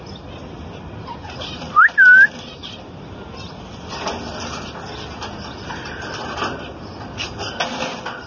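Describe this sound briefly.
Female cinnamon ringneck parakeet in a wire cage: scattered rustling and fluttering.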